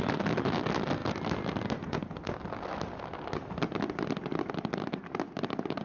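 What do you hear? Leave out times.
Aerial fireworks bursting in quick succession.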